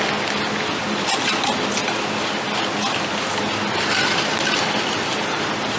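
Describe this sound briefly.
Surface ski tow running at its return bullwheel station: scattered light metallic clicks and rattles as the haul rope and a passing hanger go round the wheel.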